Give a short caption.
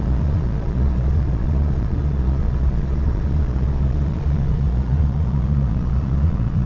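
Steady road and engine noise inside a car cruising at freeway speed: an even, deep rumble with tyre and wind hiss that does not change.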